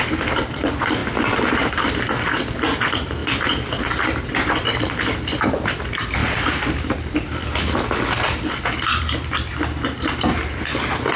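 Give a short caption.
Close-miked eating sounds: chewing, lip smacking and biting into corn on the cob and seafood, with many short sharp clicks and smacks.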